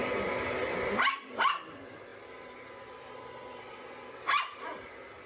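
A hair dryer runs, then stops about a second in. A small dog then barks twice in quick succession, and once more about four and a half seconds in.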